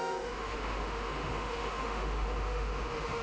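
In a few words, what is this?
train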